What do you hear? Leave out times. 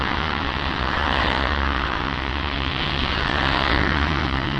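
Road traffic on a city street: cars passing one after another, each coming up and fading as a rush of tyre and engine noise, over a steady low engine hum.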